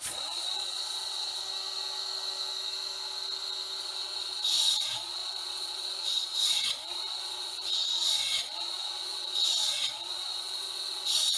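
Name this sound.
die grinder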